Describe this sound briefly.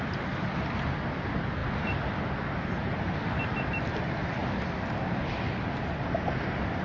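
Steady rushing noise of wind and choppy water.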